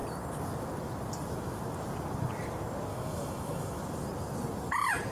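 A single short, loud bird call about four and a half seconds in, with a pitch that bends downward at its end, over a steady background hiss.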